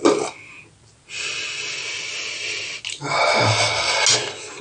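A man sniffing shaving soap: a long, steady breath in through the nose lasting about a second and a half, then a second, fuller breath. About four seconds in there is a single sharp click.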